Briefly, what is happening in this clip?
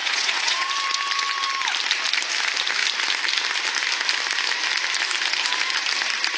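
Large crowd applauding steadily in an arena, a dense patter of clapping.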